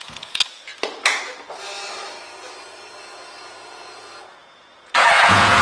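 A few clicks as the ignition is switched on, then a steady electric whir of about two and a half seconds from the fuel pump priming. About five seconds in, the 2016 Suzuki GSX-S1000's inline-four engine starts and settles into a steady idle.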